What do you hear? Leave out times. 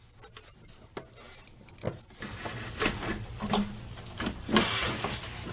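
Wiring harness in split plastic loom being pulled by a line up through a rubber grommet in the firewall cowl: irregular rustling, rubbing and small clicks and knocks.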